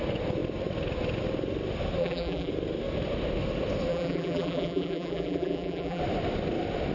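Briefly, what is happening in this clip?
Rental go-kart engine running hard from on board, its pitch rising and falling as the kart accelerates out of corners and slows into them.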